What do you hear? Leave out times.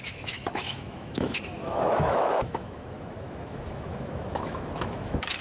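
Tennis rally on a hard court.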